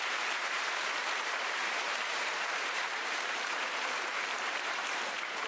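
A church congregation applauding steadily throughout, with the clapping starting to thin out right at the end.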